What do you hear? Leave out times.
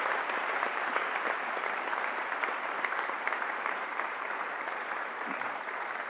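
Audience applauding, starting suddenly and holding steady.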